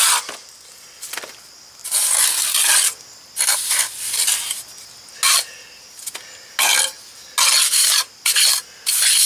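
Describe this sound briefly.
A pointed trowel scraping and rasping across a fresh rapid-set cement patch on a concrete slab, in many short, irregular strokes as the patch is worked and smoothed.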